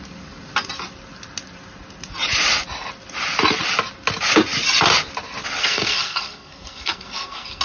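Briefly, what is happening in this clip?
Perforated metal pizza turning peel scraping over the oven's stone floor and clanking against the metal oven mouth as the pizza is turned.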